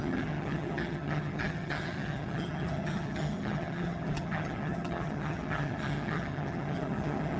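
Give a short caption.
A car rolling slowly through a ferry's enclosed steel vehicle deck.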